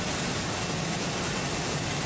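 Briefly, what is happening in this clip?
Steady machine noise of a paper cutting line running: a Wohlenberg 137 guillotine with its jogger and Transomat unloader, with a low pulsing hum and a faint thin whine that comes and goes.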